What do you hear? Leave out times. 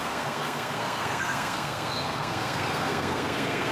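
Steady outdoor background noise: a constant hiss with a faint low hum that does not change, like distant road traffic. There are no distinct calls or knocks.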